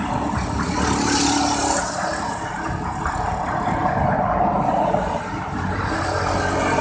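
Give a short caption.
Passing road traffic: cars and a pickup truck driving by on the street, with engine and tyre noise swelling and fading as each one passes.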